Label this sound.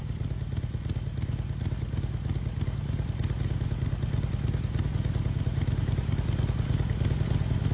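motorcycle engine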